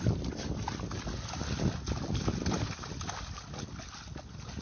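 Siberian husky pawing and splashing in a shallow rain puddle: irregular water splashes, busiest in the first few seconds, then thinning out.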